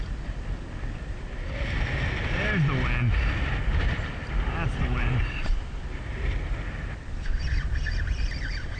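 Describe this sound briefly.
Wind buffeting the microphone on a kayak in choppy water, a steady low rumble.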